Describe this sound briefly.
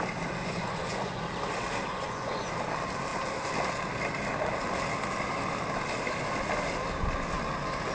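Worx Landroid robotic lawn mower's electric motors whirring steadily as it drives along the lawn edge.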